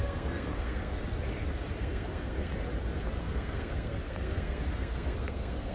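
Open-air city-square ambience: a steady low rumble under a noisy hush, with a few faint clicks.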